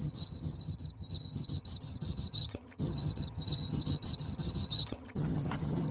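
Crickets imitated by a simple human vocalization: a high, rapidly pulsing trill held around one pitch, broken twice by short gaps.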